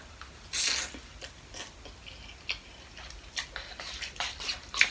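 Someone eating instant spicy shrimp ramen: two short noodle slurps, at the start and about a second in, then quiet chewing with a few light clicks.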